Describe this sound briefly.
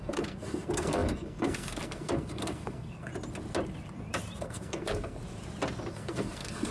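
Clicks and clunks from an old steel Jeep CJ door as its hardware is worked.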